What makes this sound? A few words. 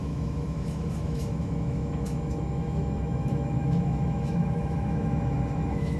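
electric train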